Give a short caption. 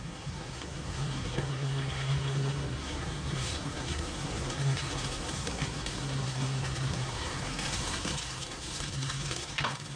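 Thick vegetable bhaji sizzling in a nonstick pan as a spatula stirs and mashes it, with a few sharper scrapes of the spatula against the pan, over a low steady hum.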